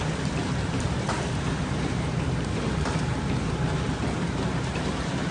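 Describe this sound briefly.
Sugar turntable packing machine running: a steady mechanical hum and dense clatter.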